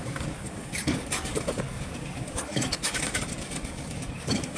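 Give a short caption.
Steel trowel tapping and scraping on hollow clay bricks and wet mortar as the bricks are bedded: a string of sharp, irregular clinks and knocks.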